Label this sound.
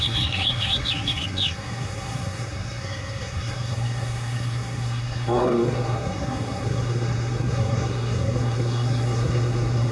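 train horn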